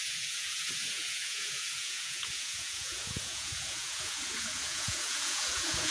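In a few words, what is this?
waterfall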